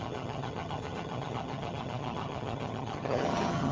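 Diesel truck engine running at idle, with a louder surge about three seconds in.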